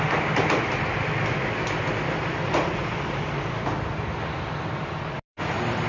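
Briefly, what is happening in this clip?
Six-cylinder Fuso diesel engine running steadily, driving a slipway winch through a reduction gearbox as the drum hauls a boat up on its steel cable.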